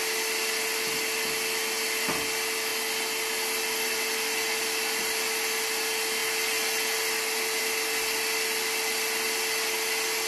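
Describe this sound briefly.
Wet/dry shop vacuum running steadily with a constant hum, with a couple of light knocks.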